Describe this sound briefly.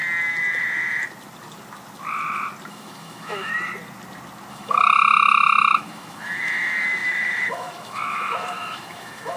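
Tree frog calling at a pond.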